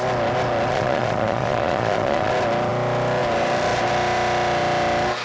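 Chrysler PT Cruiser's four-cylinder engine running with its air filter off while dirt is fed into the open throttle body. Its pitch wavers up and down unevenly at first, then it steadies, and near the end it suddenly stalls and dies.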